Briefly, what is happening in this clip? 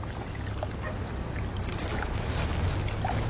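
A hand squelching and sloshing flour in water in a steel bowl, working it into a smooth halwa batter. It is faint.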